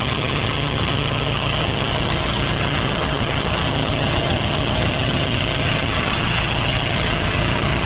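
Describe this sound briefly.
Deutz-Fahr Agrofarm 85 tractor's diesel engine idling steadily.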